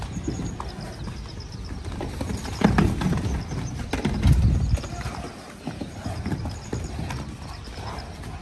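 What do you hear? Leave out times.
A horse moving about, its hooves clip-clopping.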